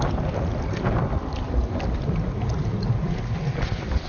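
A boat under way, wind buffeting the microphone, with water rushing along the hull.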